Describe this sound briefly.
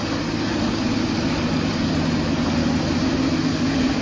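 Outboard motors on small center-console boats running at speed, a steady engine drone with water rushing along the hulls.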